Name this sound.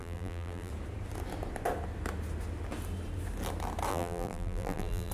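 zipper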